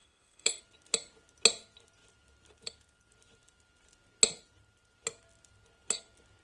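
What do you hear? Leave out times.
Metal forks clinking against a white ceramic bowl while tossing spiralized raw zucchini noodles with pesto.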